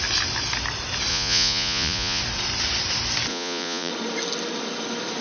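Aerosol can of hammered-finish spray paint hissing in one steady spray for about three and a half seconds, then cutting off.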